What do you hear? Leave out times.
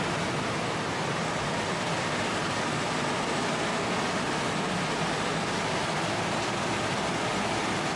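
The dryer blowers of a WashTec SoftWash gantry car wash running with a loud, steady rush of air in the drying stage.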